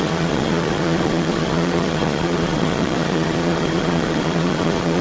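Steady low electrical hum under an even background hiss: indoor room tone with no other event.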